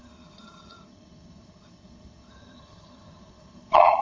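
Hydrogen gas in a test tube igniting at a candle flame: one sharp, loud pop near the end with a brief ringing tail, the positive test showing that the sodium–water reaction gives off hydrogen. Before it there is only a faint low hum.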